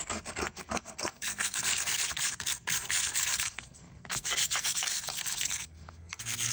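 Scraping and stiff-bristled brushing along the edge of an iPad's aluminium frame, clearing broken screen debris: quick rasping strokes with a few short pauses.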